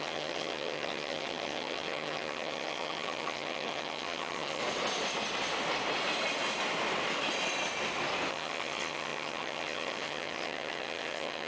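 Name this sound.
freight train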